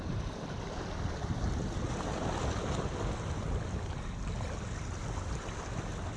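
Wind buffeting the microphone, a steady uneven low rumble, over small sea waves washing against shore rocks.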